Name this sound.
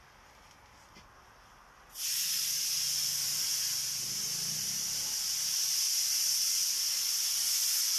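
hiss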